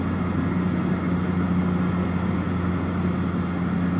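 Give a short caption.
Small high-wing propeller plane in flight: the engine and propeller give a steady, even drone with a low hum, under a constant rushing noise.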